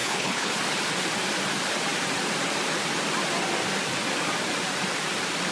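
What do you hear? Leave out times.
Steady rush of water falling at Shiraito Falls, a broad curtain waterfall, heard as an even hiss without pauses.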